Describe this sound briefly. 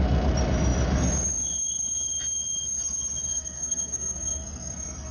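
Passing trains rumbling on steel rails.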